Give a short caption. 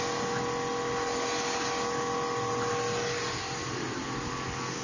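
Kärcher electric pressure washer running, its motor whine under the steady hiss of the high-pressure water jet on the sprayer's tank and frame.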